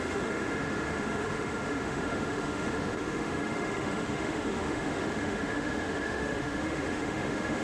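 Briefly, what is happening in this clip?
Cockpit noise of an Aérospatiale Gazelle helicopter in flight on its landing approach: the Turbomeca Astazou turboshaft's steady high whine over the rotor's constant rumble, heard from inside the cabin.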